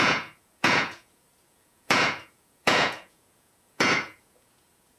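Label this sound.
hammering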